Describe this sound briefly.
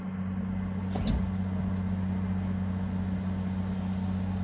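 Heavy construction machine's diesel engine running steadily at an even speed, with a deep low hum.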